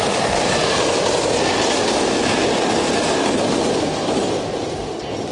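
A six-car Kintetsu Minami-Osaka Line electric train passing over the Yamato River railway bridge, its wheels clattering over the rail joints. The rumble is loud and steady, then starts to fade about four seconds in.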